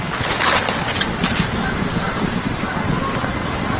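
Steady outdoor garden background with a few faint, brief high bird chirps.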